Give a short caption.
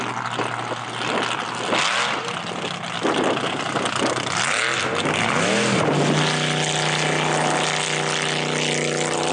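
Mega truck engines revving hard and easing off, over and over. The pitch rises and falls with the throttle.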